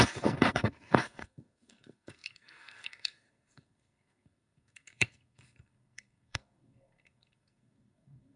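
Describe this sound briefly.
Handling noises: scattered clicks and taps.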